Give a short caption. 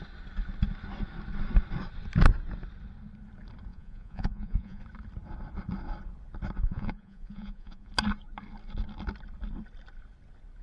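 Water sloshing and splashing around a kayak's hull while it is paddled, with several sharp knocks against the hull.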